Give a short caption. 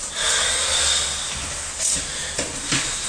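A pipe inspection camera scraping against the inside of a pipe, over a low steady hum.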